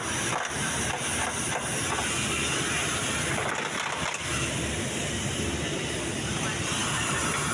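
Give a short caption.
Pneumatic impact wrench driving steering-rack mounting bolts, hammering in several short rattling bursts over a steady hiss of air.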